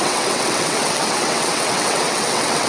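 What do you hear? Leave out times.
Waterfall on a mountain stream, water rushing steadily with an even hiss.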